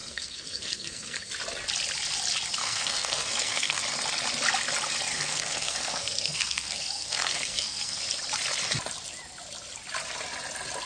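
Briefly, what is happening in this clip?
Water running and splashing steadily.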